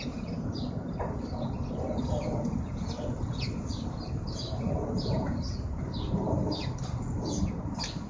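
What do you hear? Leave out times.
Small songbirds at a backyard feeder giving many short, high chirps and calls scattered throughout, with the flutter of wings as they come and go. A steady low rumble lies underneath.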